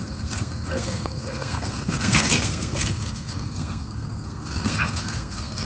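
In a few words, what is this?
dog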